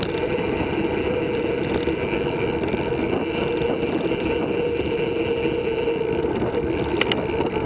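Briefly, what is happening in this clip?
Steady rushing noise of a mountain bike rolling along a concrete lane, with wind on the camera's microphone and a few sharp clicks and rattles from the bike over bumps.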